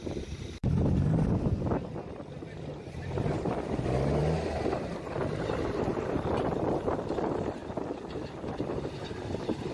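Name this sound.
4x4 engine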